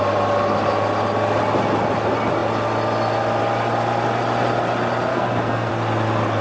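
Polaris Slingshot three-wheeled roadster cruising at a steady speed: a constant low engine drone with a slowly drifting pitch, under a rush of wind and road noise in the open cockpit.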